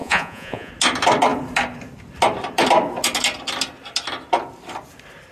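Irregular metallic clicks and clanks of a steel combination wrench working a bolt loose on the sawmill engine's mounting plate, thinning out near the end. The engine mount is being loosened to realign the belt-drive pulley.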